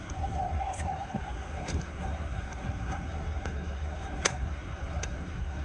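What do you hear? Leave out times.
A few sharp clicks and knocks from the GD8000 rugged laptop's latch and lid being opened by hand.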